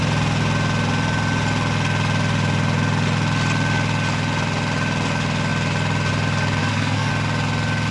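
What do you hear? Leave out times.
Pasquali 425 compact tractor's engine running steadily under load while driving a Maschio rotary tiller through orchard soil, with a thin steady high whine above the engine hum.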